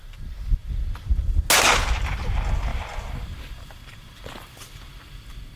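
A single gunshot about one and a half seconds in, with a reverberating tail that fades over a second or so, over a low rumble.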